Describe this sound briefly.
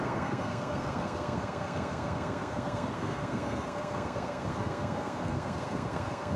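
Electric dirt bike at cruising speed.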